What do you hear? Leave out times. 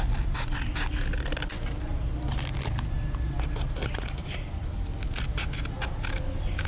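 Scissors cutting through a paperboard cigarette pack: a run of short snips and blade clicks.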